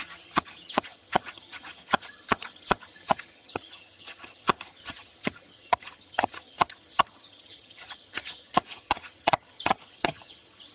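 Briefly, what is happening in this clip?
A pestle pounding spice paste in a clay mortar.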